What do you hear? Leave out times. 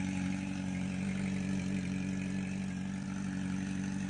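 Honda CB400 Super Four Hyper VTEC Revo's inline-four engine idling steadily through an SC Project slip-on exhaust.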